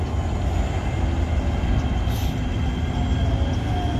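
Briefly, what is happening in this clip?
Transit station noise.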